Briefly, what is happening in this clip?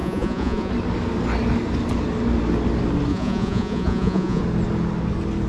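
Boat's electric trolling motor running at a steady hum.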